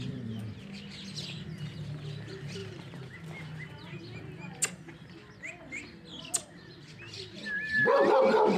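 Alshashan dog, a German shepherd and Bhagyari cross, barking a short run of barks near the end. Birds chirp faintly throughout, with two sharp clicks in the middle.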